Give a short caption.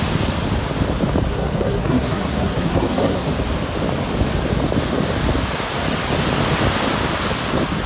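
Small surf waves breaking and washing up a sandy beach.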